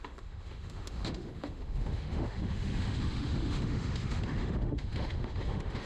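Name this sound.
mountain bike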